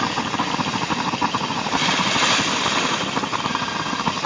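Steady hiss of a cartridge-gas burner running.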